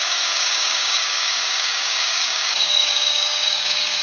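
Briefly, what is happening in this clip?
A small electric rotary tool cleans rust from the steel parts of an antique scale.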